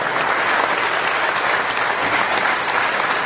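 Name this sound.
applause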